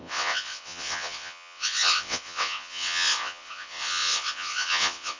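Close handling noise: irregular rubbing and scraping with scattered clicks, in several separate patches.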